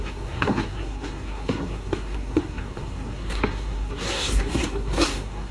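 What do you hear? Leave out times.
Eating at a table: scattered light clicks and taps of fingers and a spoon on a ceramic plate.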